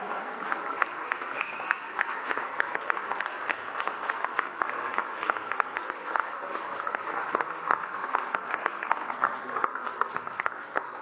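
Audience applauding: steady clapping of many hands.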